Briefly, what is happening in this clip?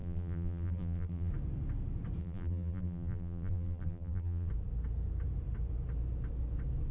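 Steady low rumble of a truck under way, heard from inside the cab.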